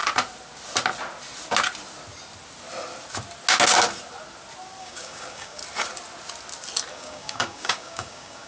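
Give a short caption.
Kitchen knife chopping on a plastic cutting board: scattered sharp knocks.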